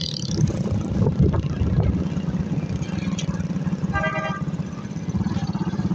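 Motor vehicle engine running steadily while riding along a road, with a short vehicle horn toot about three and a half seconds in.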